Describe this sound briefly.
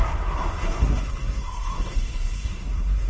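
Road and engine rumble heard from inside a moving car.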